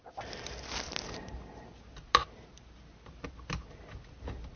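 Brief rustling, then a sharp click about two seconds in and a few fainter taps: small SU carburettor parts being handled and set down during reassembly.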